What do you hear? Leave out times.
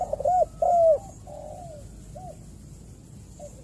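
Spotted dove cooing.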